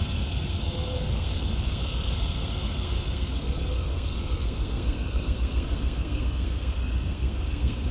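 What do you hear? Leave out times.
Freight trains passing: diesel locomotives and tank cars rolling by, a loud, steady noise.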